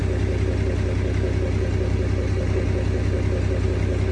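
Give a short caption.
Diesel engine of the crane truck running steadily at a fast idle as it powers the crane lifting the FV432's engine pack out.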